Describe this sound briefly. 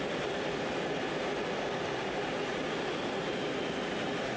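Glider's takeoff roll on aerotow: a steady low rumble of the wheel running over the ground, with the tow plane's engine ahead.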